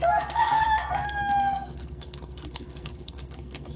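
A rooster crowing once: one long call that rises and then holds for under two seconds.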